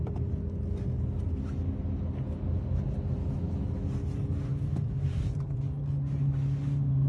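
Steady low hum and rumble of the armored Brabus G-Wagon idling, heard inside its cabin. A faint click comes about five seconds in as the roof escape hatch's handle is worked.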